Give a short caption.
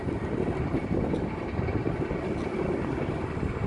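A steady mechanical drone, heaviest in the low range, with a constant hum of several steady tones and no clear change.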